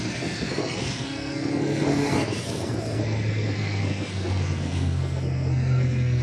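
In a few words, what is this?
race car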